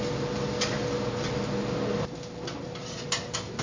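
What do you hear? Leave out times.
Bamboo steamer baskets being handled and set down on a steel steamer tray.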